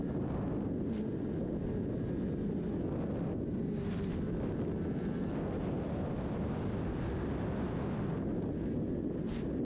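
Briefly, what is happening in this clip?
Sport motorcycle running at speed, its engine a steady loud drone mixed with wind noise on the microphone.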